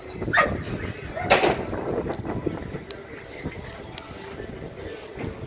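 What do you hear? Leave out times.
Show-jumping horse moving around a sand arena, with a horse neighing and background voices.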